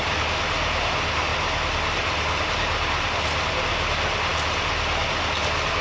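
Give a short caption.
Fire engine's heavy diesel engine idling steadily.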